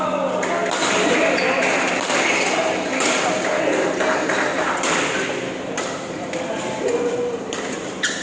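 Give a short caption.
Badminton rackets striking the shuttlecock in a rally.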